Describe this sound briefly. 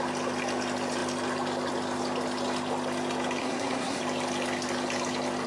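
Aquarium filter pump running: a steady trickle of water over a low, steady hum.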